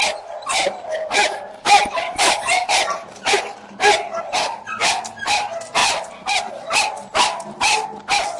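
A chained pit bull barking over and over in quick, even barks, about three a second, as it lunges at a man in front of it.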